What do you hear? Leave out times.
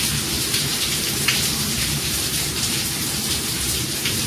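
Steady background hiss with faint, scattered small ticks.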